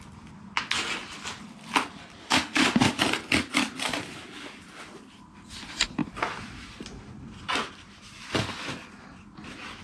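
Cardboard parcel packaging being handled and torn open: a run of short scrapes and rips of cardboard, thickest about two and a half to three and a half seconds in, then scattered handling noises.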